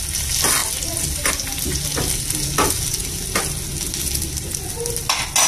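Cumin seeds, chopped ginger and dried Byadgi chillies sizzling in hot ghee in a small pan, with a metal spoon stirring and scraping against the pan about every three-quarters of a second. A louder scrape or knock of the spoon comes near the end.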